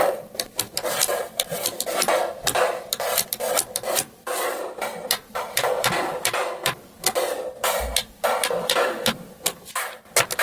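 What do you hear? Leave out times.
Small magnetic balls clicking and snapping together as rows of them are pressed into place and adjusted: a dense, irregular run of sharp clicks, some louder snaps among softer ticks.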